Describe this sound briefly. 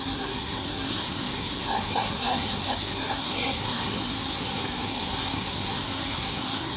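A steady engine hum runs under the chatter of a crowd.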